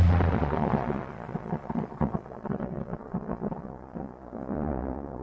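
A sudden loud boom that dies away over about two seconds into a low, crackling rumble, like a thunderclap; a sound-design hit under a cut to black.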